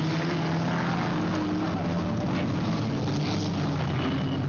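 Several stock-car engines running together in a steady drone, their pitch wavering slightly as the cars race and collide on the dirt.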